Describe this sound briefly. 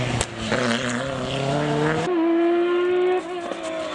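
Rally cars' engines revving hard up a hillclimb, pitch repeatedly climbing and dropping through gear changes and braking.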